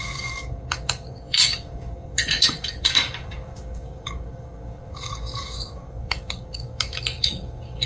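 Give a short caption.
Scattered clicks and clinks of small hard objects, with a few short crunchy scraping sounds, as makeup and small plastic pieces are handled for mixing into slime.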